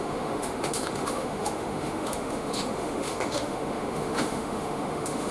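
A man chewing food: faint, scattered wet mouth clicks and smacks, with a few louder ones, over a steady low room hum.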